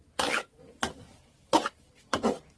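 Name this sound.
rooster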